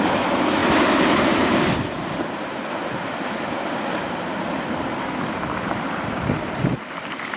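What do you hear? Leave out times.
Storm surf breaking and washing up the shore, with wind buffeting the microphone.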